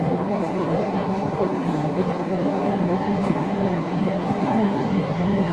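Inside an IGR 7000-series (701-series) electric train picking up speed: steady running noise of the wheels on the rails with a low, steady hum. A brief louder tone sounds right at the start.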